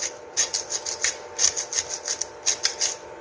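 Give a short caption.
Hand-twisted Himalayan pink salt grinder cracking salt crystals.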